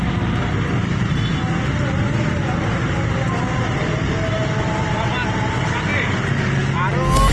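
Street traffic in a jam: car and motorcycle engines running at low speed, with voices in the background and a louder low rumble near the end.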